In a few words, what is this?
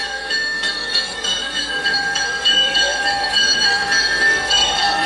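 locomotive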